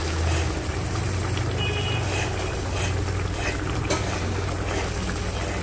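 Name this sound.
stirring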